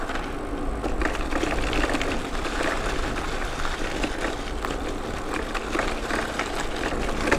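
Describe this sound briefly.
Electric bike riding noise: tyres rolling and the frame and handlebar mounts rattling with frequent knocks over the paving, under steady wind noise on the microphone.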